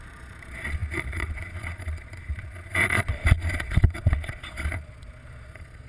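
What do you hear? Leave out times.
Arctic Cat snowmobile engine running at low speed, with two short revs.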